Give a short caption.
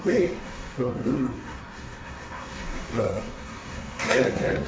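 Paint roller on a pressure-roller hose rubbing primer onto a drywall wall in repeated strokes, with scattered clicks and a steady low hum underneath.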